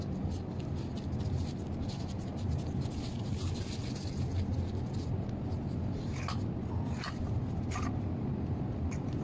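Plastic-gloved hands rustling and scraping through crumbly Oreo and cream-cheese mixture, then three light, sharp clinks of a metal fork against a steel bowl of melted white chocolate, over a steady low background hum.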